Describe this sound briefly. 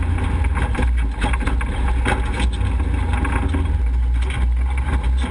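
Off-road race vehicle's engine running hard on a dirt track, picked up close by a hood-mounted camera, with heavy wind and gravel noise over it. The engine note stays steady.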